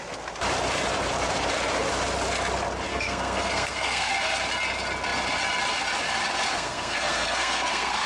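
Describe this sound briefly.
Crushed-stone ballast pouring and rattling out of small narrow-gauge hopper wagons onto the track, with shovels scraping and clinking in the gravel.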